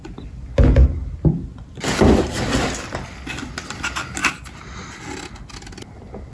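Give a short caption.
Plastic product bottles being handled and knocked on a table: two sharp knocks.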